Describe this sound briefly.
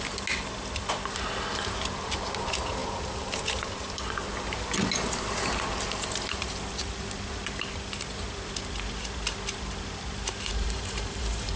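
Scattered light clicks and taps of a small screwdriver tip and plastic parts as an LED light and its wire connector are pressed into a Milwaukee M18 FID2 impact driver's red plastic housing.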